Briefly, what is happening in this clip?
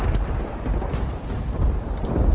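Deep, rolling thunder rumble that swells and fades.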